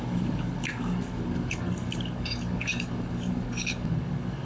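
Close-up chewing of a mouthful of spaghetti, with a handful of short, sharp wet clicks scattered through it, over a steady low hum.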